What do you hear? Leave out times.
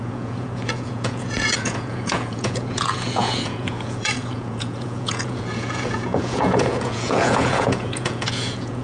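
Eating at a table: chewing, with spoons and forks clicking and scraping against ceramic plates and bowls in scattered sharp clinks.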